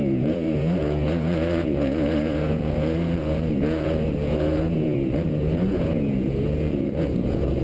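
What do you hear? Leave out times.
Kawasaki motocross bike's engine heard from a helmet-mounted camera, revving up and down again and again as the throttle is worked around the track.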